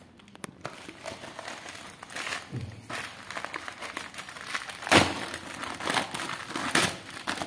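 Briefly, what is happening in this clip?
Black plastic courier mailer bag being handled and pulled open, crinkling and rustling in irregular bursts with brief pauses and a few sharper, louder crackles.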